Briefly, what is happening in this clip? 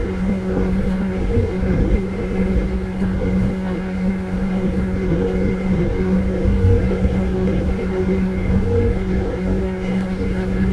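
Steady mechanical hum holding one constant pitch with fainter higher tones over a low rumble, unchanging throughout: room tone with a running machine such as ventilation.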